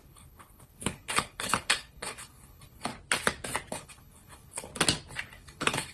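A deck of tarot cards being shuffled by hand: quiet, irregular flicks and taps of card against card.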